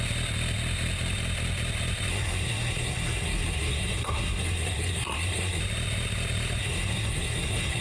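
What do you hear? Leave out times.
Motorcycle engine idling steadily.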